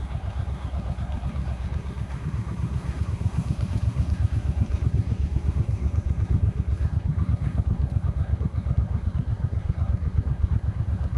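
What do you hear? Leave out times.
Suzuki C50 motorcycle's V-twin engine idling with a steady pulse.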